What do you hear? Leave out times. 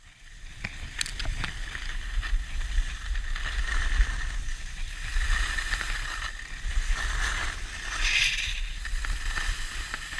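Wind buffeting a GoPro Hero4's microphone during a downhill ski run, over the steady scrape of edges sliding on packed snow.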